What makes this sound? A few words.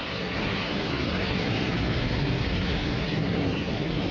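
rushing noise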